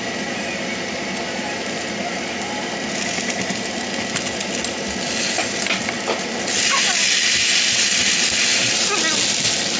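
Seafood pancake batter sizzling in a frying pan, with a slotted metal spatula scraping and clicking against the pan. The sizzle grows much louder about halfway through, as the pancake is turned over onto its other side.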